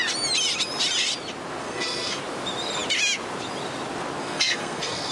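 Seagulls giving a string of short, high calls one after another over the boat, above a steady rush of wind and the ferry's churning wake.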